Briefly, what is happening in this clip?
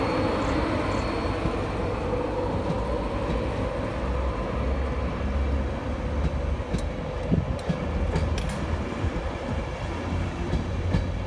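Class 91 electric locomotive passing at low speed.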